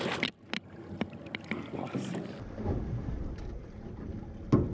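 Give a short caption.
Water sloshing and splashing against the side of a drifting fishing boat. After a brief break.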